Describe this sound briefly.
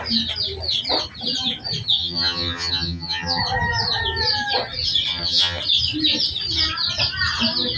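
Many small birds chirping fast and without pause, with a chicken clucking now and then.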